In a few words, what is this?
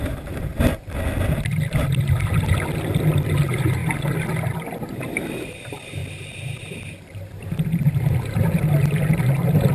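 scuba bubbles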